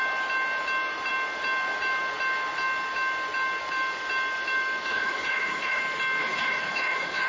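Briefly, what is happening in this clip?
Railroad crossing warning bell ringing steadily while the signals flash. Underneath it runs an even rush of noise from the double-stack intermodal train at the crossing.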